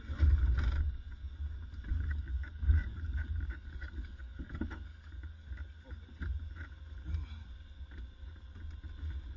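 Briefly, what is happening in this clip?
Wind rumbling on the microphone through the open cabin door of a light aircraft, with knocks and rustles of the occupants unbuckling and climbing out.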